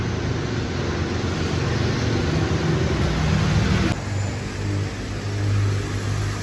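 Low, steady engine rumble with a hum, changing abruptly about four seconds in to a steadier low hum.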